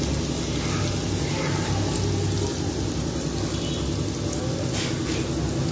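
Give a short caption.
Dough balls deep-frying in hot oil, a steady sizzling hiss.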